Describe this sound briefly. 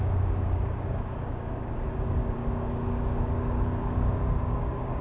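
Triumph Tiger 1200 Rally Pro's three-cylinder engine running at a steady cruise, its pitch rising and falling gently with road speed, over a steady low rumble of wind and road noise.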